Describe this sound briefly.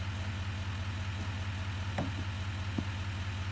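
Chevrolet Silverado HD pickup's engine idling, a steady low drone.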